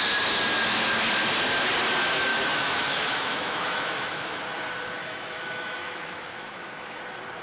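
Antonov An-124-100's four Progress D-18T turbofans at takeoff power as the freighter passes overhead and climbs away: a loud jet roar with a high whine that drops slightly in pitch. From about three seconds in the roar fades and loses its high end as the aircraft moves off.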